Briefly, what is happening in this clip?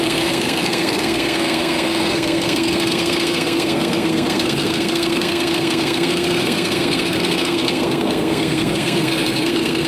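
Small off-road vehicle engine running at a steady speed, its drone holding one even pitch.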